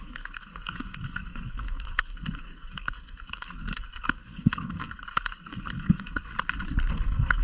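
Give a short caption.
Muffled underwater sound of water surging and sloshing around a submerged camera.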